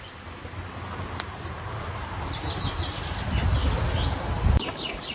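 Small birds chirping in short repeated calls over the faint, steady babble of a shallow rocky stream. The calls come in about halfway through. A low rumble swells beneath them and stops abruptly near the end.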